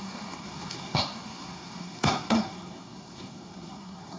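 Liver steaks sizzling in oil in a frying pan. Three sharp knocks of a utensil as pieces are lifted out: one about a second in and two close together a little past two seconds.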